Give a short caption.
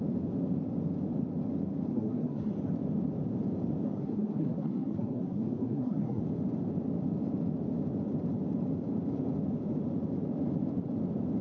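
Cabin noise of an Airbus A321-214 taking off and climbing out, heard from a window seat: its CFM56-5B turbofans at takeoff power make a steady, low rushing noise together with the airflow.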